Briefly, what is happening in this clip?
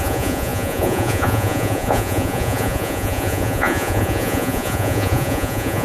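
Spoon stirring a thick onion and curry-spice mixture in a Le Creuset enamelled cast-iron Dutch oven, over a faint steady sizzle, with a few scattered light knocks of the spoon against the pot.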